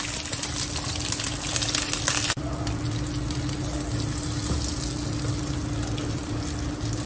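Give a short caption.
Chicken shami kebabs shallow-frying in oil in a flat pan, sizzling.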